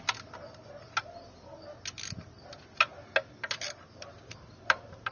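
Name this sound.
socket wrench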